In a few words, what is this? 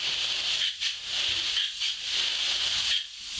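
spray gun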